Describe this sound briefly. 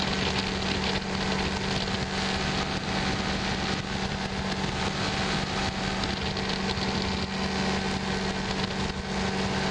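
Small light aircraft's engine and propeller droning steadily in level cruise flight, with one strong, even hum.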